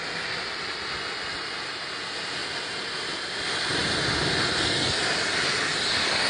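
Wren 100 model turbojet running on a large RC Blanik glider: a rushing jet noise with a thin high whine on top. It grows louder about three and a half seconds in, with the turbine at launch power as the glider is hand-launched.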